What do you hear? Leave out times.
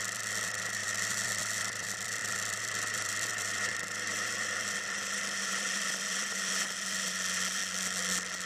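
Motorcycle engine running steadily.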